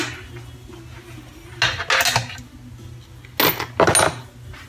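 Small loose metal screws clinking as they are handled and set down on the bench, in two brief clusters of knocks about two and four seconds in, over a faint low steady hum.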